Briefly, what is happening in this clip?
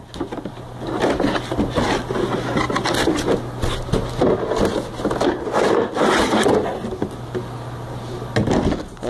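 Handling noise from opening a gold panning kit box and taking out its plastic pans and parts: irregular rustling and scraping.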